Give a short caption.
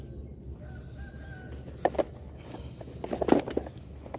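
A hooked snakehead fish thrashing as it is landed.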